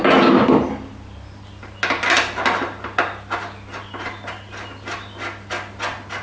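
Aluminium front cross member being fitted to the underside of a Saab 900: a clatter of metal being handled and pressed into place, then after a short pause a run of light, evenly spaced clicks, about three or four a second, as its fasteners are worked in. A faint steady hum lies beneath.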